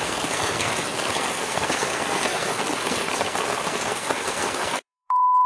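Heavy rain pouring onto a wet paved street, a dense even hiss that cuts off abruptly about four and a half seconds in. After a moment of silence and a click, a steady test-tone beep sounds from the colour-bar card until the end.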